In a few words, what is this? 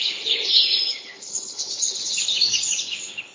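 car, birds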